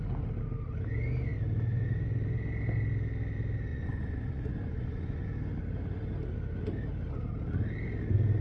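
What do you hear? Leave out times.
Big adventure motorcycle riding on a gravel track, its engine note rising and falling with the throttle under heavy wind noise on a helmet-mounted camera. A few sharp ticks, like stones hitting the bike, come through.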